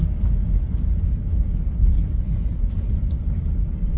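Steady low rumble of a Hyundai Starex camper van rolling slowly, heard from inside the cabin: engine and road noise.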